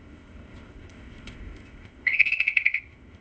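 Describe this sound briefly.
Female yellow-vented bulbul (trucukan) calling.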